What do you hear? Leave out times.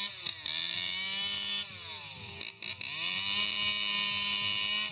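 Husqvarna two-stroke chainsaw, fitted with a stainless expansion-chamber muffler, carving into a log.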